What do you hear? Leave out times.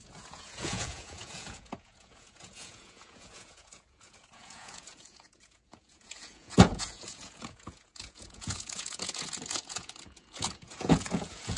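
A hand handling a stack of paper calendars and plastic-wrapped goods.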